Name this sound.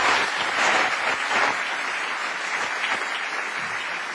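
audience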